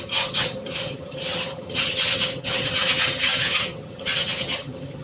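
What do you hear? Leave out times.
Paintbrush bristles scrubbing paint onto a large canvas in quick back-and-forth strokes.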